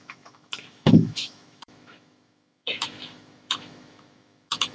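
Computer keyboard keystrokes and mouse clicks in a few short clusters, with one heavier knock about a second in.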